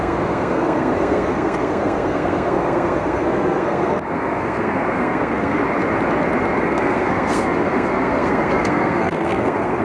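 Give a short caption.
Steady cabin noise of a Boeing 777 in cruise: engine and airflow noise inside the passenger cabin.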